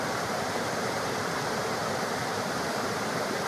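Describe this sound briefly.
Steady rush of a small woodland stream cascading over rocks into a pool.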